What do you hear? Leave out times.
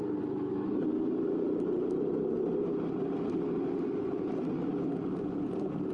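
Motorcycle engine running steadily while being ridden along a road.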